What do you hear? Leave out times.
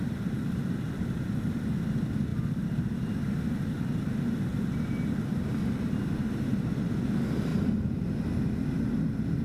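Idling scooter engines in a pack of stopped scooters, a steady low rumble with city traffic behind it.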